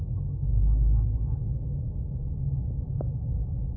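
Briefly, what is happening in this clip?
Low, steady rumble of a car's engine and tyres heard from inside the cabin while it drives slowly.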